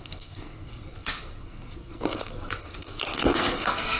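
Clear plastic storage box being handled and its lid opened, with plastic packaging sleeves crinkling: scattered clicks and rustles, busier near the end.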